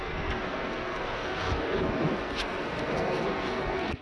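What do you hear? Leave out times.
Wind buffeting the microphone of a camera on a moving bicycle, a steady rushing noise.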